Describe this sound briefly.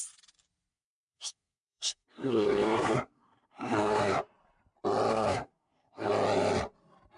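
Short, high chirps and clicks.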